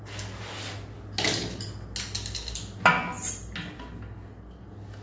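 A few short metallic clinks and knocks as a pipe wrench is set on the nut of a braided flexible supply hose at a toilet's fill-valve inlet, the sharpest a little after two and a half seconds in, over a faint steady low hum.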